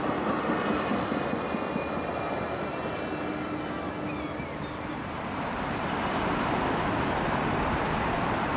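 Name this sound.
traffic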